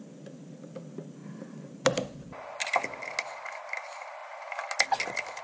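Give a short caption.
Small screwdriver prying and scraping at the plastic seam of a Dyson V6 cyclone housing.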